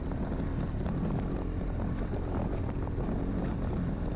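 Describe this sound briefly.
Big twin-cylinder adventure motorcycle riding a gravel track, its engine note rising and falling with the throttle, with wind buffeting the onboard camera's microphone.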